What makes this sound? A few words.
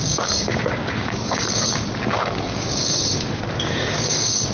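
insect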